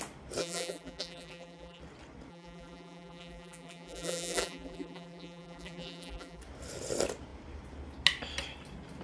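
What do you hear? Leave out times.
Eating sounds: noodles being slurped and chewed, with a metal fork and spoon clinking sharply against a ceramic bowl a couple of times.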